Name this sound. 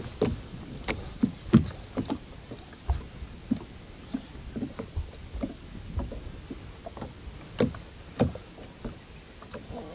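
hull slap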